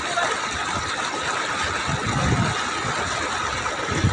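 Water rushing and churning as it pours over rocks, a steady, even rush.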